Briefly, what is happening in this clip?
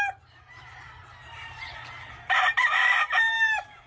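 Gamefowl roosters crowing and hens clucking, with dense overlapping calls in the first part. The sound cuts off abruptly a few times.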